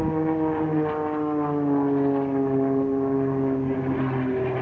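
Single-engine aerobatic propeller plane flying a display, its engine and propeller drone steady in loudness and falling slowly in pitch.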